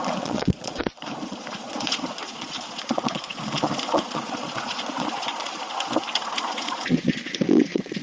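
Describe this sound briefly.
Underwater sound picked up by a submerged camera: a muffled rushing of water dotted with small clicks and crackles.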